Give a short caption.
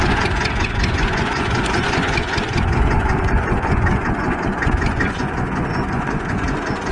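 1964 Deutz D15 tractor's air-cooled single-cylinder diesel running steadily under load while pulling a plough, with rapid even firing beats.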